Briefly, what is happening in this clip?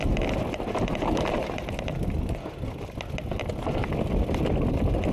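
Orbea mountain bike riding downhill over a rocky dirt trail.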